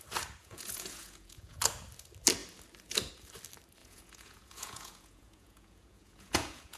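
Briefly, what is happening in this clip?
Floam slime with tiny foam beads being squeezed, stretched and poked by hand, giving clusters of sharp crackles and pops from the beads and trapped air pockets. Two quieter spells break up the crackling.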